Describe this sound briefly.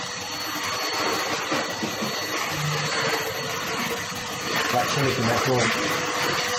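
Workshop vacuum cleaner running steadily with a constant whine, with occasional sharp knocks of tools on the stone worktop.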